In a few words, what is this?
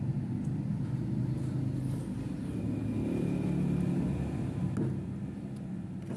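cutlery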